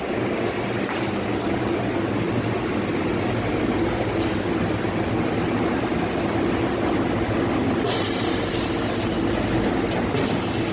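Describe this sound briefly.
Shrink-wrapping machine with its heat shrink tunnel running with a steady mechanical hum.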